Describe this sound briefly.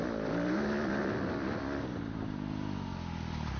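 Yamaha YZ250F four-stroke dirt bike engine revving up and down over and over as it is ridden hard along a dirt trail, its pitch climbing and dropping through the gears. Knocks and clatter from the rough ground are mixed in.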